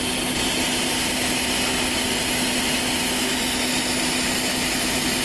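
Steady airflow hiss with a faint constant hum, unchanging throughout.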